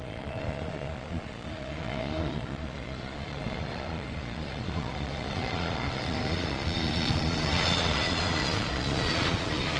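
Twin-engine jet airliner on landing approach with its gear down, its engines growing steadily louder as it nears. A high whine builds over the noise in the second half.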